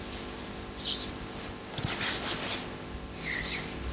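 Skin of hands and fingers rubbing and brushing together in short, soft swishes, about four of them, with a small click about two seconds in.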